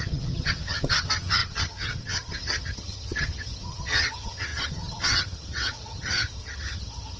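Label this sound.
squeaky toy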